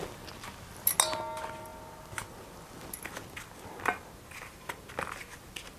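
Hands pressing brinjal slices into dry semolina and setting them on stainless-steel plates, giving soft taps and scrapes. About a second in, a steel plate is knocked with a sharp clink and rings on for about a second.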